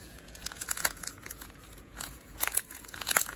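Packaging being unwrapped by hand: irregular crackling rustles, sparse at first and thicker from about half a second in.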